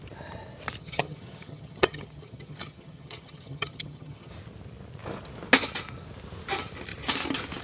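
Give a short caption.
Burning embers being set one after another onto the lid of a cast-iron Dutch oven: scattered clinks and knocks on the iron lid over a crackling wood fire.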